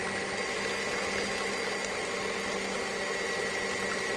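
Electric mixer with twin beaters running at a steady speed, whining steadily as it churns a thick, lumpy cottage cheese batter in a plastic bowl.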